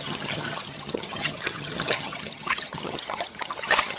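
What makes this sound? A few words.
lake waves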